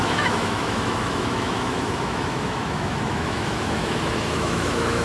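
Steady road traffic noise from cars and scooters at a city intersection, a low even hum with no distinct events.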